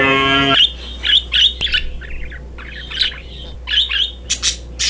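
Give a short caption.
A bull elk calls with a gliding, wavering bugle that rises and falls.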